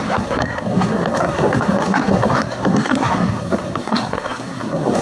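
Mountain bike rattling down a rocky dirt trail: tyres crunching over stones, with irregular knocks and clicks from the chain and frame on every bump, easing briefly about three and a half seconds in.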